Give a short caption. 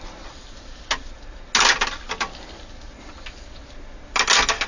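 Fish tape and taped-on red and black wires being fed up through a ceiling vent opening: scattered light clicks and ticks.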